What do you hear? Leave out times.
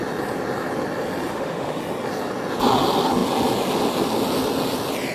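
Handheld kitchen blowtorch flame hissing steadily as it browns meringue peaks.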